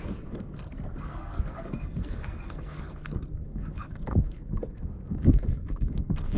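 Wind on the microphone and water against a kayak's hull. A fishing rod and reel give scattered knocks and rattles as a hooked fish is reeled in, most of them in the second half.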